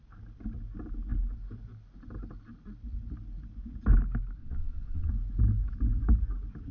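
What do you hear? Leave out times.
Water sloshing and slapping against a kayak's hull, with wind buffeting the microphone and a few sharp knocks against the hull and gear.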